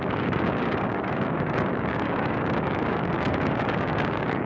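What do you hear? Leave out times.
Wind rushing over the microphone at a moving car's side window, mixed with the car's road and tyre noise, a steady loud rush.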